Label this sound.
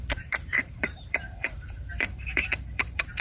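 tongue click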